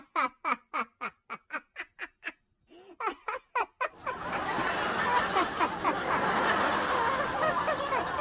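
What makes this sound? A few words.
goose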